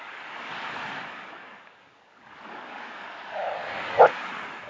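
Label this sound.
waves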